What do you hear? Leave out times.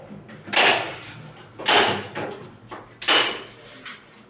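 Hook-and-loop (Velcro) strip on a window mosquito net being pulled apart section by section.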